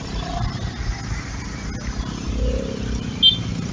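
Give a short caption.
Road traffic, mostly motorbikes and scooters with some cars, engines running in slow, congested traffic as a steady low rumble.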